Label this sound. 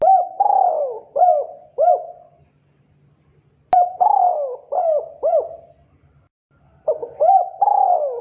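spotted dove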